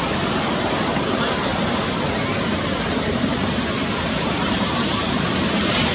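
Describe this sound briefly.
Steady outdoor background noise, a low rumble with a hiss over it. No distinct animal calls stand out.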